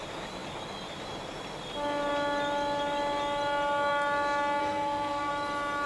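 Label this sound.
steam whistle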